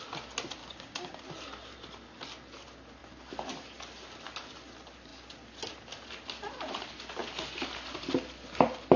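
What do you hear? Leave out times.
Miniature dachshund puppies scrambling about on newspaper in a cardboard box: crinkling paper and the patter and scratch of small paws.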